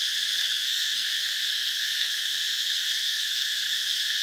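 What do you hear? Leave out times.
A steady, unbroken insect chorus droning at a high, even pitch without let-up.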